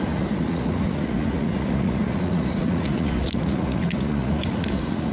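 A cat chewing a chicken treat: a few short, wet clicks about halfway through, over a steady low hum.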